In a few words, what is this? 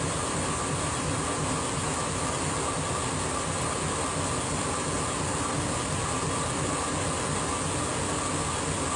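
laser engraver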